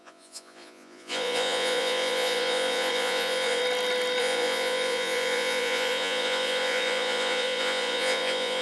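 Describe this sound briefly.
Drill press motor running with a steady hum and whine while the bit drills a hole through the steel handle of a small knife blank.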